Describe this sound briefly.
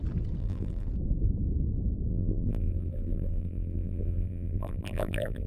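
Water sloshing and splashing in irregular bursts over a steady low rumble.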